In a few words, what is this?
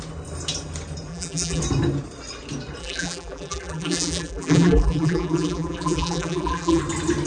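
kitchen tap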